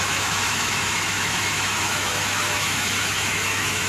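Steam locomotive standing at rest, giving off a steady hiss of escaping steam over a low, even hum.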